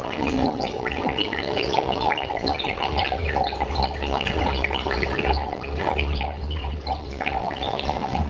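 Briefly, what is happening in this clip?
Aquarium water trickling and bubbling, a dense run of small irregular splashes and drips, over a steady low hum.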